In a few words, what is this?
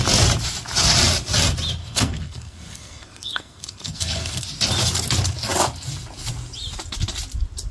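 scraping tool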